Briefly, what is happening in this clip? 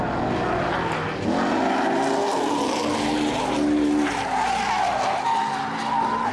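Drift cars' engines revving up and down as they slide, with tyres squealing continuously underneath; the engine notes rise and fall several times, more than one engine at once in places.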